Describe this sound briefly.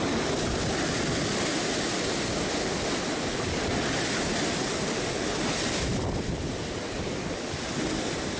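Rough sea surf breaking and washing over the rocks right below, a dense, steady roar of churning water.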